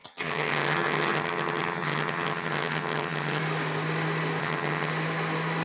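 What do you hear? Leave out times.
Electric blender motor blending strawberries, bananas, milk and sugar into a shake.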